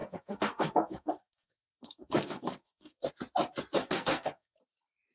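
Box cutter slicing through packing tape and cardboard in quick back-and-forth strokes, in three runs with short pauses between.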